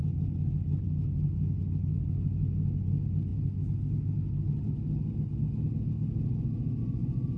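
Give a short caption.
Chrysler Imperial drag car's 318 small-block Mopar V8 running steadily at low revs as the car rolls slowly, heard from inside the cabin.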